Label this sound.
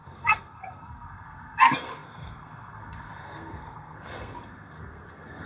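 dog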